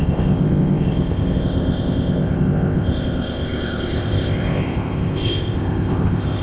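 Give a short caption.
Triumph Daytona 675's inline three-cylinder engine through an Arrow exhaust, running as the bike rides slowly through town.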